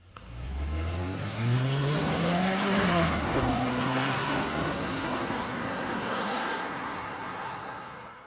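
BMW E30 320i Touring's M20 2.0-litre straight-six accelerating past: the engine note climbs, drops in pitch as the car passes about three seconds in, then runs steadier and fades as the car pulls away.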